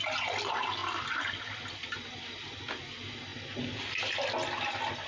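Water poured from a glass into an aluminium saucepan, splashing into the water already in it, in two spells.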